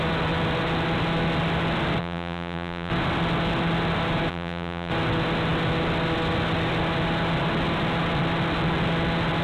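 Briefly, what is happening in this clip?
Motor of a radio-controlled model aircraft heard from its onboard camera.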